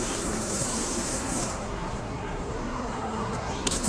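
Water spray from a garden hose nozzle hissing onto a flat test panel, in two spells: it stops about one and a half seconds in and starts again near the end.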